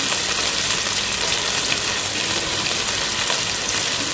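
Shredded green capsicum and carrot frying in hot oil in a steel pot: a steady sizzle.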